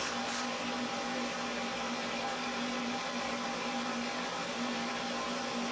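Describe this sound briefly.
Pet grooming stand dryer blowing steadily, a rushing airflow over a constant motor hum, fluff-drying a freshly bathed dog's coat.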